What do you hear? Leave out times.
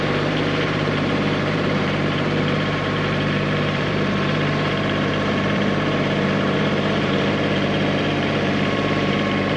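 Compact farm tractor's engine running at a steady speed.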